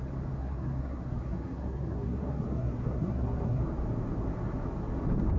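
Vehicle engine running steadily with road noise while driving, with a louder low rumble for about a second near the end.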